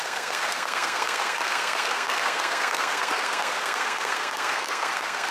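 A large seated audience applauding steadily, many hands clapping at once.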